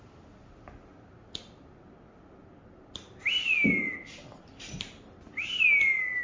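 A person whistling twice to a dog, each whistle jumping up and then sliding down in pitch. A few short sharp clicks fall in between.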